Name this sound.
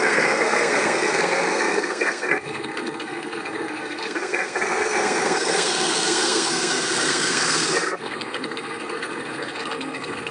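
tracked robot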